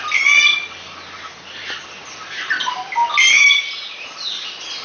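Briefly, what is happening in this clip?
A pair of rufous treepies calling back and forth.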